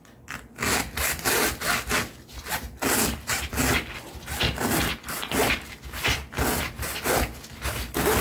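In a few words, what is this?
knife cutting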